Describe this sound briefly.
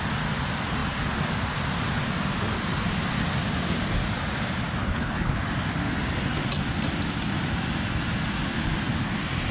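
Steady rushing of water pouring through a dam spillway, with a heavy low rumble.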